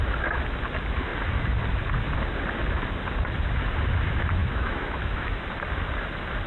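Low, steady rumble of a mountain bike rolling over a rough dirt track, with wind buffeting the bike-mounted camera's microphone and a few faint high ticks.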